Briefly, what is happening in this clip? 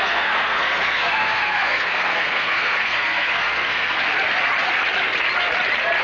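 Studio audience and cast laughing without a break, a long, steady wave of crowd laughter.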